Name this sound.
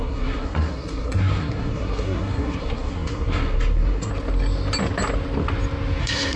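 scraping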